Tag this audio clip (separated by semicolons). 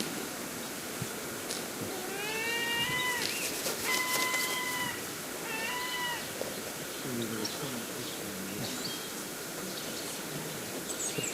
background-sound; general-noise; walkers; atmosphere; field-recording; soundscape; people-walking; coastal; atmos; nature; chat; birdsong; ambient; ambiance; ambience; birds